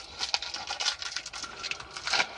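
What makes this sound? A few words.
wrapper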